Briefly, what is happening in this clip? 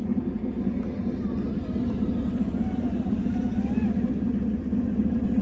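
Radio-controlled scale model of the torpedo boat T48, driven by three brushless electric motors, running.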